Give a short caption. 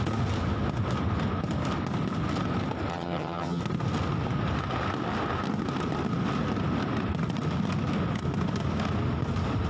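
Aerial fireworks bursting in a dense, continuous barrage, bangs and crackles overlapping with no gaps between them.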